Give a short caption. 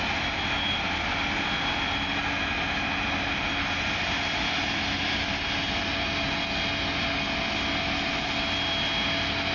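A heavy engine running steadily at an unchanging pitch, with a dense steady hiss over it.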